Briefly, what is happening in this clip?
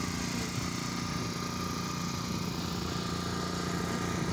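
Small engine running steadily at a constant speed, typical of a portable generator powering a food trailer.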